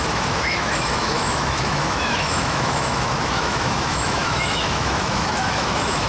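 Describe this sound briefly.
Outdoor woodland ambience: small birds chirping faintly and repeatedly over a steady low rumble.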